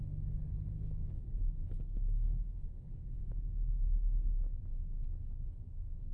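Low, steady rumble of a car on the move: engine and road noise.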